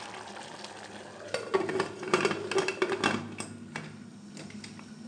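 Aluminium pressure cooker lid being set on and fitted to the pot: a run of metal clanks and scrapes with a short ringing note, starting about a second in and lasting about two seconds.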